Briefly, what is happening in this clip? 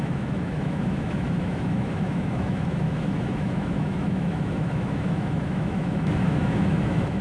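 Steady in-flight cabin noise of a Boeing 747-400: engine and airflow noise heard inside the cabin, heaviest in a low hum.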